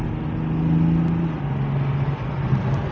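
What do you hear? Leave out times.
Toyota Supra's 3.0-litre turbocharged inline-six engine and exhaust heard from inside the cabin while driving.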